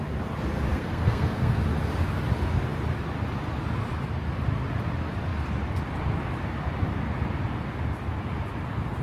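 Steady low rumbling outdoor ambience with no distinct events.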